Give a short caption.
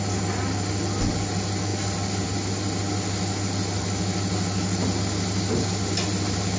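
A long metal spoon stirring lentils in an aluminium pan, with a few short clinks and scrapes against the pan, over a steady low hum and hiss.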